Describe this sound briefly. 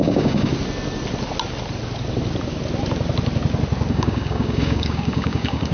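Boeing CH-47 Chinook tandem-rotor helicopter in the distance, its blades beating in a rapid low rhythm that fades gradually away.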